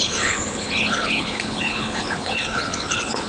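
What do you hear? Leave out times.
Small birds chirping and singing on and off, over a faint steady hum, with a couple of light taps.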